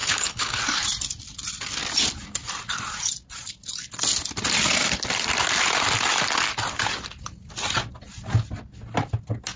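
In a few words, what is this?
plastic bag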